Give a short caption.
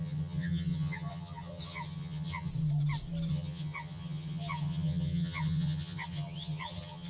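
Great bittern booming.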